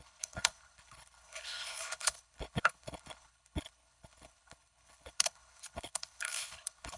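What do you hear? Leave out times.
Hands handling clear plastic stamps and an acrylic stamp-positioning tool: a few sharp plastic clicks and taps.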